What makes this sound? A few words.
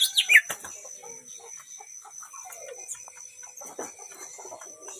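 songbird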